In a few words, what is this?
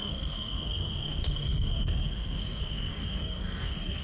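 insects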